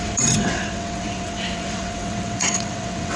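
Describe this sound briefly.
Metal fork clinking against a glass bowl while turning potato patties in beaten egg: about five sharp clinks at irregular intervals.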